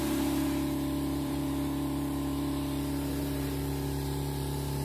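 Motor-driven knapsack sprayer running, its pump humming at a steady pitch, with the hiss of a fine mist from the nozzle.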